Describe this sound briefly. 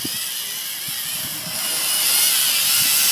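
LEGO Mindstorms EV3 robot's electric motors and gears whirring as it drives on rubber tracks over dirt and grass. The whir cuts out and comes back several times, with occasional low rumbles.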